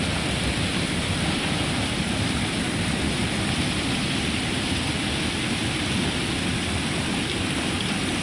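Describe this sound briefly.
Thin waterfall pouring down a rock face into a shallow pool: a steady splashing hiss of falling water.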